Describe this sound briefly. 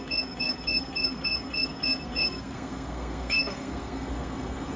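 Control-panel keypad of a LightWIRE dual wire feeder beeping as its buttons are pressed to raise the wire feed speed: two beeps.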